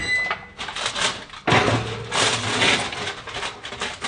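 Metal clatter and scraping of an oven's wire rack as a foil-covered casserole dish is slid onto it, in a short burst at first and a longer stretch in the middle.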